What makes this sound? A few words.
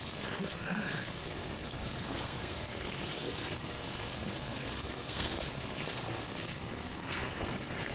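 insects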